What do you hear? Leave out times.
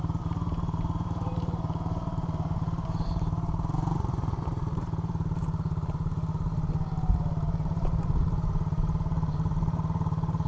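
SSR Motorsports 110cc pit bike's small single-cylinder engine running at low speed, its pitch rising and falling as the throttle is eased on and off.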